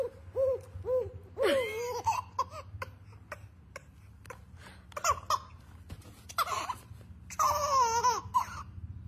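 Baby laughing: a run of short, rhythmic giggles, then longer squealing laughs about two seconds in and again near the end.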